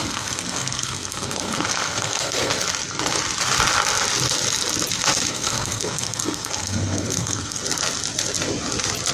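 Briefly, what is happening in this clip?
Crepe batter sizzling and crackling in a little oil in a nonstick pan.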